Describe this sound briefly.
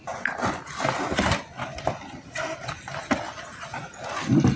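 Cardboard box and plastic packaging of a toy dollhouse being opened and handled: irregular rustling, crinkling and tearing, with scattered sharp knocks and clicks as the plastic house is pulled out of its cardboard tray.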